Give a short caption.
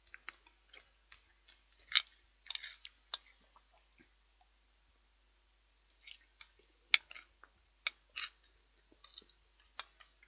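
A person eating a crêpe: irregular sharp clicks of cutlery against a plate and short scraping sounds, with chewing between them.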